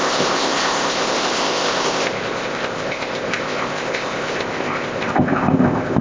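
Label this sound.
rain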